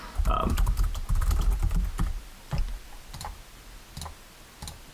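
Computer keyboard typing: a quick run of key clicks for about three seconds, thinning to a few scattered clicks near the end.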